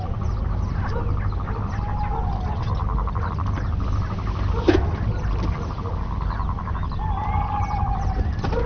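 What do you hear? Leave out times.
A chorus of frogs calling at night.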